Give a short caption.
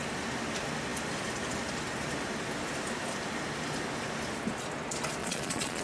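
Steady rushing hiss throughout.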